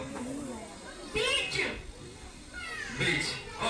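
Children's high-pitched voices calling out in sliding cries, in two loud bursts, one about one and a half seconds in and one near the end, over a murmur of pupils.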